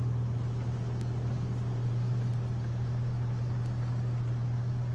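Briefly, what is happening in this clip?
Miniature ride-on train's engine running steadily with a low hum as the train travels.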